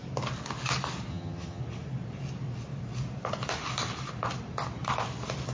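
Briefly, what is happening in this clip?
Bleach powder and developer being stirred by hand into a paste.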